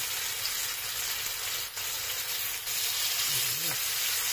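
Steaks sizzling in hot olive oil in a skillet: a steady frying hiss.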